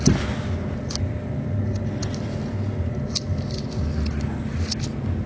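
Kittens' paws and claws moving on carpet and a fleece blanket: scattered light ticks and soft pattering at irregular intervals.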